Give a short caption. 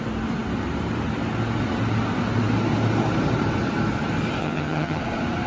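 JR Chuo Line E233 series electric train pulling away from a standstill and accelerating, its motor whine rising in pitch over the wheel and rail noise.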